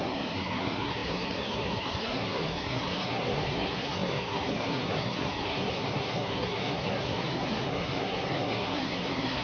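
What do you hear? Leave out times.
Whitewater rapids rushing over river boulders: a steady, unbroken rush of water.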